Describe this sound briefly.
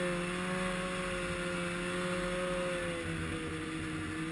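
Snowmobile engine running steadily while riding along a trail, heard close up from the handlebars.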